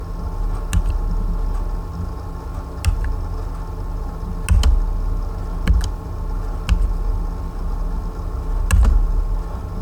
Sound effects > Objects / House appliances
GAMEVideo-Blue Snowball Microphone, MCU Nintendo, DS, Console, Buttons Nicholas Judy TDC
Nintendo DS console buttons.
Blue-brand, console, foley, nintendo-ds